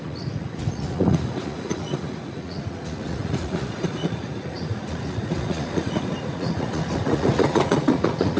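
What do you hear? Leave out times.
GO Transit bilevel commuter train running past along the platform.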